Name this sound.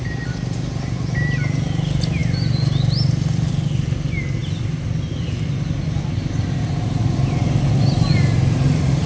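birds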